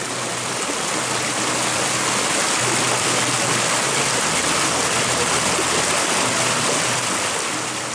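A steady rushing, hissing noise with a faint low hum under it. It swells to its loudest about halfway through and fades out near the end.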